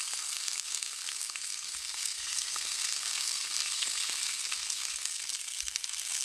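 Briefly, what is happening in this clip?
Whole trout frying in a hot stainless steel pan over a campfire: a steady, loud sizzle with a few faint crackles.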